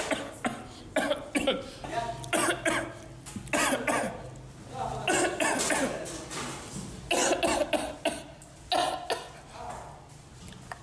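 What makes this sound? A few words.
cough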